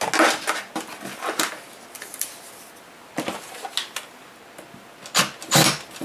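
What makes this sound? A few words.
electric screwdriver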